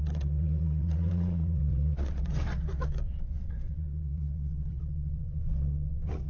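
A Jeep's engine heard from inside the cab as it drives a rough trail. The revs rise and fall a few times and climb sharply near the end, and several knocks and rattles come through from the body over the bumps.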